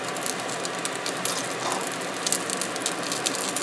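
Pierogi frying in olive oil in a nonstick pan: a steady sizzle with many small crackling pops, while they are turned over with tongs.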